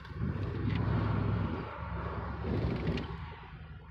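Car engine and road noise heard from inside the cabin, the engine swelling louder for about a second early on and again briefly near three seconds as the car slows and turns.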